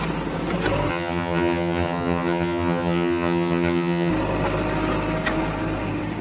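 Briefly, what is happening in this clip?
JCB 3DX backhoe loader's diesel engine running under load as the backhoe bucket digs soil, with a few sharp knocks.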